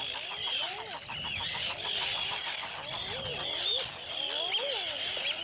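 A common eider colony calling: many overlapping drake coos, each rising and falling, under a dense chorus of higher chattering bird calls.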